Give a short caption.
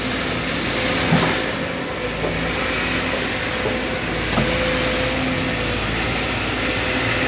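Sumitomo hydraulic excavator's diesel engine running steadily while its bucket pushes and piles brush.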